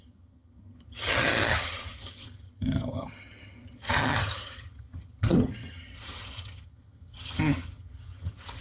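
Bubba electric fillet knife buzzing in short bursts of about a second as its blades saw through crappie fillets, with a sharp knock about halfway through.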